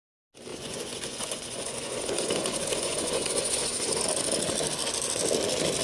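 Model train running along the track: the whirr of a small electric locomotive motor with light wheel clatter and a few sharp clicks, coming in after a half-second gap and growing a little louder as the train passes.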